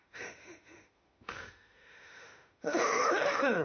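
A man coughing and clearing his throat: a few short coughs, then a longer, louder bout near the end.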